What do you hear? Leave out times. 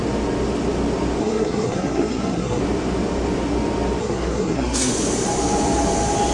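Seoul Metro Line 3 old 3000-series GEC chopper-controlled subway train running, a loud steady rumble of wheels and motors.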